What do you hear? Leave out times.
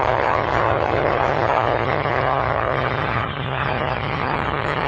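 Jetliner with twin tail-mounted engines on its takeoff roll at takeoff power.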